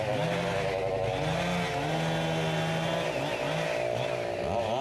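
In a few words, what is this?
chainsaw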